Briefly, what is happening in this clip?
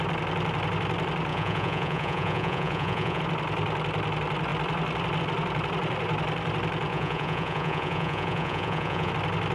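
Motor-driven machine running steadily, a loud even drone with a low hum under a dense mechanical noise.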